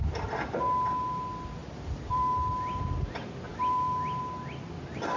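A 2003 Nissan Sentra's dashboard warning chime dinging three times, about one and a half seconds apart, each a single steady tone that fades, as the ignition is switched on. A few sharp clicks follow near the end.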